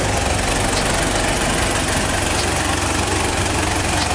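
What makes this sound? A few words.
SUV engine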